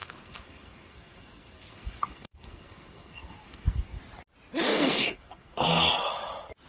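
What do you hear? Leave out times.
Scattered clicks, taps and rustles of hands working food on a wooden chopping block: herbs and a charred roasted bird being handled and pulled apart.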